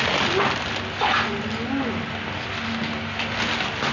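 A plastic courier pouch being torn open by hand, with three short rips in the first second and a half and lighter crinkling after.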